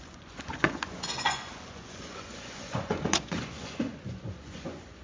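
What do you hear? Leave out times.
Hands rummaging through a bag of small craft items: irregular clinks and knocks of small hard objects.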